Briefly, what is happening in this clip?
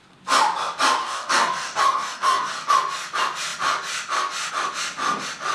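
A man breathing heavily.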